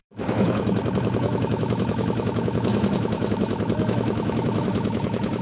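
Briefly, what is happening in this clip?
Engine-driven concrete drum mixer running steadily while its drum is tipped to pour out mixed concrete.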